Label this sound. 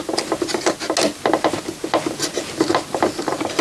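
CD drive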